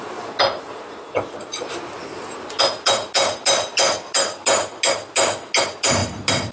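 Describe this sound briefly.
Hammer driving a steel chisel into a concrete-block wall, chipping at the mortar to loosen the top block. The blows come as a few single strikes.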